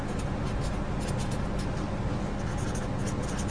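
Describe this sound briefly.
Marker pen writing on paper: faint, short scratchy strokes, stopping and starting as the words are written out, over a steady low hum.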